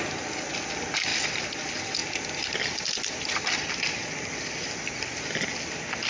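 Scattered light crackles and taps, with a quick cluster of them about two and a half to three seconds in, over a steady low background hiss.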